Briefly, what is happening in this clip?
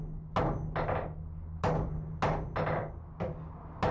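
Hand hammer striking a hot forge-welded steel billet on the anvil to draw it thinner.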